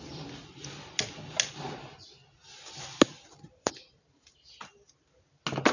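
Handling of an opened plastic radio case and small tools on a workbench: low rustling broken by several sharp clicks and taps, the sharpest about three seconds in, then a short burst of handling noise near the end.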